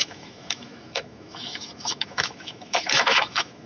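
Paper pages and card inserts of a handmade junk journal being handled and turned over: scattered light taps and short rustles, with a cluster of them about three seconds in.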